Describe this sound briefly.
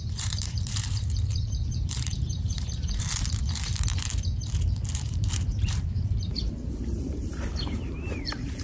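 Outdoor ambience: birds chirping.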